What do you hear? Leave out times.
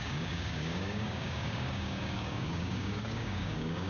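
Several demolition-derby truck engines revving hard at once, their pitches climbing and falling over one another again and again as the trucks back up and ram.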